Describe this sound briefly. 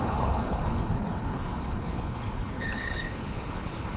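Street traffic: vehicles running and passing in a steady rumble, swelling as a couple pass close.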